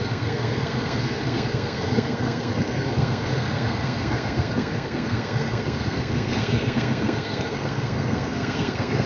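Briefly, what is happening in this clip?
Passenger train rolling along a station platform, heard from inside the carriage: a steady rumble of wheels on rails and running noise.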